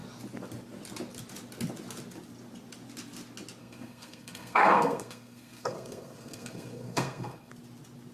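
A small dog barks once, sharply, about four and a half seconds in, and a shorter sharp sound follows about two seconds later. Faint clicking of dog claws on a hardwood floor runs between.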